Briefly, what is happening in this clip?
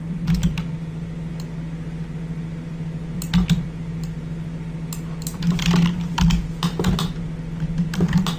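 Irregular clicks and taps of a computer keyboard and mouse, a few bunched together at times, over a steady low hum.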